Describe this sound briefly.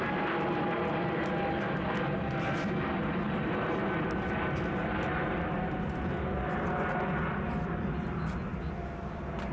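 Jet airliner's engines running loud as it passes close by, a steady wide noise with a thin whine that slowly falls in pitch.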